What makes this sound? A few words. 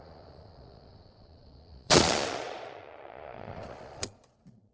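rifle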